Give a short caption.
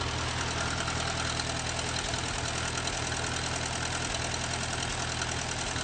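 International Harvester 350 Utility tractor's 175-cubic-inch gasoline engine idling steadily.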